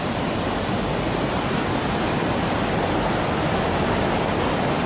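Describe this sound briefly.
Oshinkoshin Falls, a large waterfall, rushing steadily.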